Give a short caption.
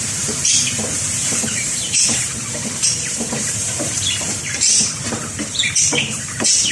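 Sisig mixture sizzling in a nonstick frying pan as it cooks down with mayonnaise, while a spatula stirs it, with sharp taps and scrapes of the spatula against the pan.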